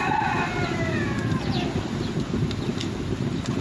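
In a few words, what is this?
rooster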